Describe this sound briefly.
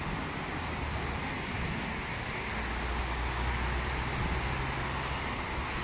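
Road traffic and idling vehicle engines outdoors: a steady wash of traffic noise with a low engine hum.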